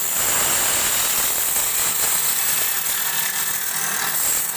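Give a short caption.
Wood lathe running while a hand-held turning tool cuts along a spinning cylindrical wooden blank: a steady scraping hiss of the cut over the machine's running noise.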